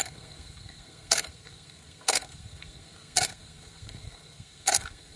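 Canon 5D Mark IV DSLR shutter firing five single frames, sharp clicks about a second apart, as the photographer shoots the pose.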